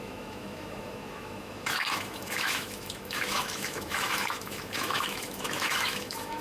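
Wet squelching as chicken pieces are mixed by hand through a yogurt and spice marinade, in quick irregular bursts starting about one and a half seconds in.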